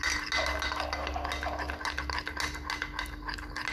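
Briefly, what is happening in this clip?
Metal spoon stirring a thick honey mixture in a ceramic cup, clinking and scraping against the cup in quick irregular strokes.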